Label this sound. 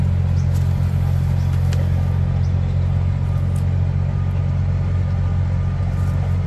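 engine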